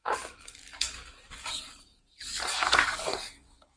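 Pages of a hardcover picture book being turned, the paper rustling and crinkling in a few short bursts and then one longer rustle about two and a half seconds in.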